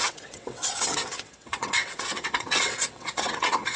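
A metal spoon stirring thick potato soup in a stainless steel pot, scraping and lightly clinking against the pot's bottom and sides in irregular strokes, with a brief pause about one and a half seconds in.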